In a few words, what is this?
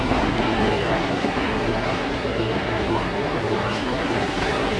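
train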